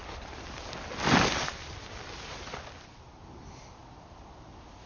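A brief, loud rustling swish about a second in, then soft rustling, with a thin high whistle near the end.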